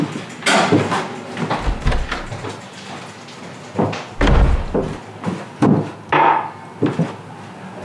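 Scattered knocks and thuds around a small room, about one every second or two; the one about four and a half seconds in is a heavy, deep thud, like a door being shut.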